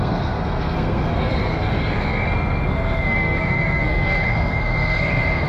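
Steady low drone of a distant engine, with a thin high whine coming in about one and a half seconds in and holding.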